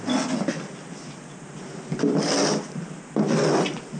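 A plastic snow shovel scraping across a concrete floor in two sudden strokes about a second apart, pushing wet sewage muck.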